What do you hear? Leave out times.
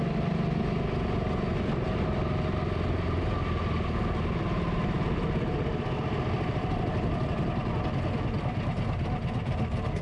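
Quarter midget race car engines running in a line of cars, heard from the driver's seat of one of them.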